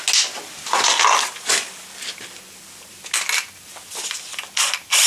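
Small hardware being handled by hand: a run of clicks, rattles and light knocks as a small box of screws is set down and a bit is fitted to a cordless drill, with a louder scraping rustle near the end. The drill motor does not run.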